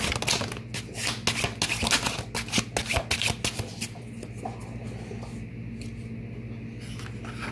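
A deck of tarot cards being shuffled by hand: a quick run of crisp card snaps and riffles for about four seconds, then only a few soft touches and one more snap near the end, over a steady low hum.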